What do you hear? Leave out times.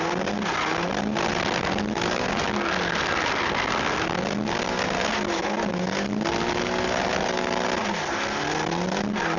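Drift car's engine heard from inside the cabin, revving hard with its pitch climbing and dropping again and again through the corners, with tyres squealing as the car slides.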